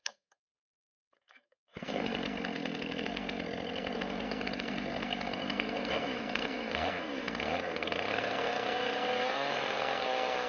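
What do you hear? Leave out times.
Stihl chainsaw mounted on a Logosol F2 chainsaw mill, running at full throttle while ripping a cedar log lengthwise into bevel siding boards.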